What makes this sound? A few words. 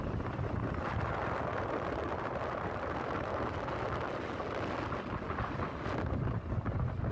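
wind noise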